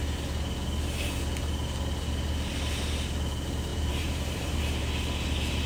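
Steady low background hum with a faint thin high tone and light hiss, no speech.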